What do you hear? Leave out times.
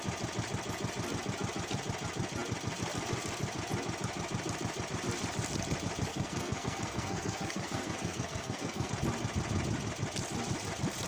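Small fishing-boat engine idling, a steady fast chugging beat that holds even throughout.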